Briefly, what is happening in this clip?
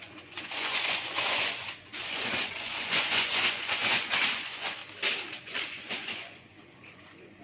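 Aluminium foil and baking paper crinkling and rustling as they are peeled off a roasting tray, in several spells with short lulls between.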